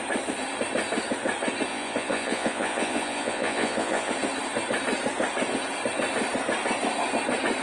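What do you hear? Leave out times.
Tejas Rajdhani Express coaches passing at speed behind a WAP-7 electric locomotive: fast, continuous clickety-clack of wheels over rail joints.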